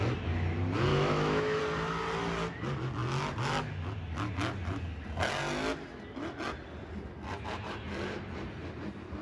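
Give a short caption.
Monster Energy monster truck's supercharged V8 engine revving hard in repeated surges, its pitch climbing and falling as it drives and jumps, with a few sharp bangs.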